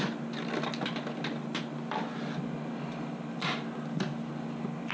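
Scattered light clicks and taps of playing cards being handed in and set down on a wooden table, about seven in all at uneven intervals, over a low steady hum.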